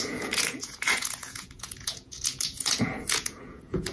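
Clear plastic wrapping crinkling in short, irregular crackles as a small tub of play dough is handled.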